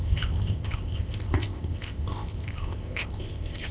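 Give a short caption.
Close-miked chewing of mutton curry and rice: a dense run of wet smacks and small mouth clicks, with some crunching.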